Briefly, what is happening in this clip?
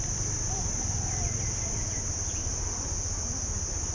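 Steady high-pitched drone of insects calling.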